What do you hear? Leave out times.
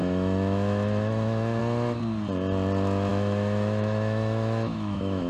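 Junak M11 Cafe motorcycle engine riding through traffic.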